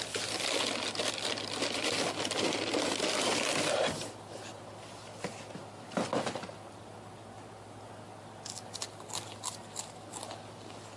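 Crinkling and crunching of Chicken in a Biskit crackers, played in reverse, for about four and a half seconds. Then two sharp clicks and a few faint ticks.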